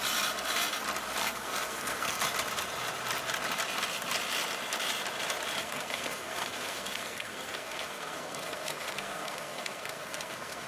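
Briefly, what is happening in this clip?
O scale model train running along the track: a steady mechanical whir with many small clicks and rattles from the wheels and cars.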